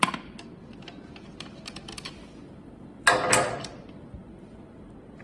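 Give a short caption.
Small metallic clicks and taps from a wrench undoing the bolts of a 50cc scooter's variator cover.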